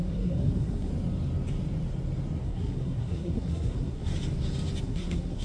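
A steady low rumble and hum, with a quick run of faint light clicks from about four seconds in, from a red-winged blackbird's beak pecking seed in a plastic tray feeder.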